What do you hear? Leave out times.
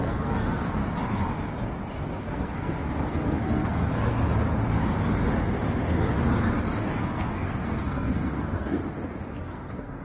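Road traffic.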